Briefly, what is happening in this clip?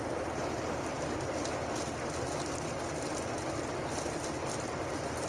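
Steady cabin drone of a Boeing 737-800 at cruise: jet engine and airflow noise heard from a window seat inside the cabin.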